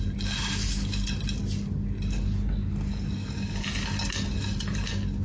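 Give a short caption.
Crisp fried onions rustling and crackling as they are pushed by hand off a plate onto raw chicken in a pan.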